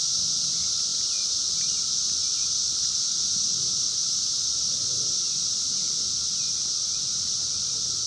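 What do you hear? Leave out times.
Chorus of Brood X 17-year periodical cicadas (Magicicada): a loud, steady, high-pitched drone that never lets up, with a fainter lower steady tone beneath it.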